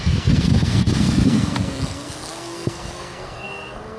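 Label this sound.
RC airplane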